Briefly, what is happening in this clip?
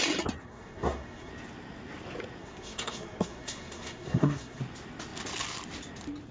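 Kitchen handling sounds.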